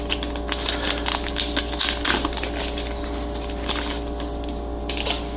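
Foil wrapper of a trading card pack crinkling and crackling as it is torn open and the cards are pulled out: an uneven run of short crinkles and clicks, busiest about one and a half seconds in.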